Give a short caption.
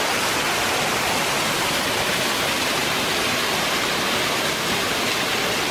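A 60 m waterfall's water crashing down, a loud, steady rush heard close to the falling water and spray.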